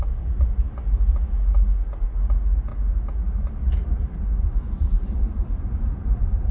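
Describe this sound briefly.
A car driving in city traffic: a steady low rumble of road and driving noise.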